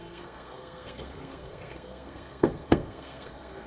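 Two short knocks about a quarter second apart near the end, from hands working at the front edge of a car's hood while reaching for the hood latch. Behind them is a faint steady background hum.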